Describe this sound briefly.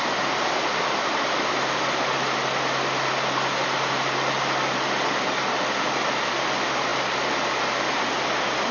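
Steady rushing of a shallow stream running over stones.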